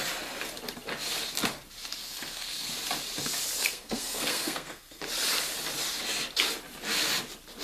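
Cardboard box being handled: sliding and scraping against a cardboard shipping carton and the packing sheet under it, with rustling and a few sharp knocks.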